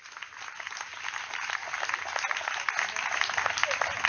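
Audience applauding, many hands clapping at once, growing louder.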